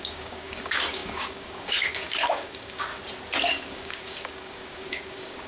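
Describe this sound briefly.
Savannah cat's paws splashing and slapping in shallow water in a bathtub as it swats at goldfish: irregular short splashes and taps, some in quick clusters.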